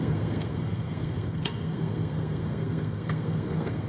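Steady low room hum with no speech, broken by a few small clicks, the clearest a light clink about one and a half seconds in.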